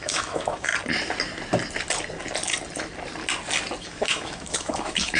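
Close-up mukbang eating sounds: many short, wet chewing clicks and lip smacks, and the squish of fingers mixing rice and daal on a plate.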